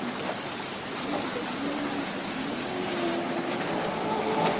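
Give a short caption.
Jet ski engine droning out on the lake, its pitch wavering, over a steady hiss of choppy water and wind.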